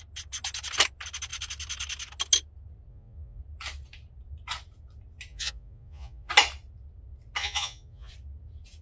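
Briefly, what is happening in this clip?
Hand tools and parts being worked on a Kawasaki KX85 dirt bike frame during disassembly.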